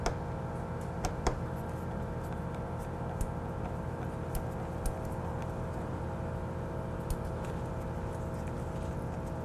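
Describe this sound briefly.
Scattered small clicks and ticks, about nine of them, as a screwdriver turns the pivot screw of an aftermarket brake lever into the handlebar lever mount, over a steady low background hum.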